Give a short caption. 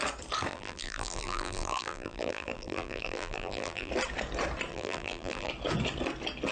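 Close-miked eating sounds: a person chewing with many rapid small wet clicks and smacks of the mouth, mixed with metal chopsticks tapping and scraping against the pan and the soup pot.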